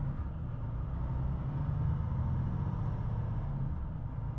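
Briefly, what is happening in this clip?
Volvo FM4 truck's diesel engine running steadily on the move, with road noise.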